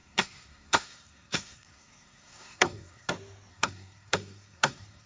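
A series of sharp knocks: three evenly spaced strikes, a pause of about a second, then five more in a steady beat of about two a second.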